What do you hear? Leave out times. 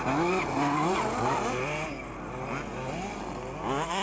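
Several 1/5-scale petrol two-stroke RC off-road buggies racing, their small engines revving up and falling back over and over as they accelerate and brake around the dirt track.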